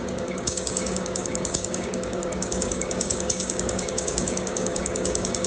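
Pen-style rotary tattoo machine running with its needle in the skin: a steady motor hum under rapid, even ticking of about ten ticks a second.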